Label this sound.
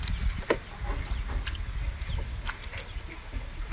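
bamboo poles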